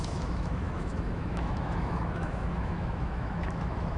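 Steady low rumble of wind buffeting the microphone, with a couple of faint brief clicks.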